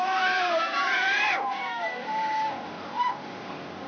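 Crowd of spectators shouting and whooping together, with voices rising in pitch for about a second and a half before breaking off. Scattered shorter yells follow, and one brief loud shout comes near the end.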